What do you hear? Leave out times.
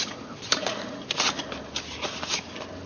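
Stack of Memories and More paper cards being flipped through by hand: a handful of short, irregular rustles and flicks of card against card.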